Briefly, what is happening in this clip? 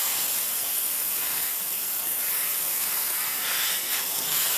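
High hiss of a 3000 psi pressure washer's water jet spraying onto plastic lawn chairs, rising and falling as the spray moves across the chair.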